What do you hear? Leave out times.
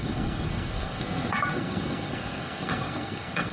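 Wood fire crackling in a steel fire ring, with scattered sharp pops.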